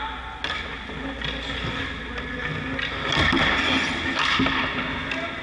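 Ice hockey shots during goalie practice: sharp cracks of stick and puck and knocks of the puck against the goalie's pads, a few of them, the loudest about three and a half seconds in and another pair about a second later, over a steady hiss.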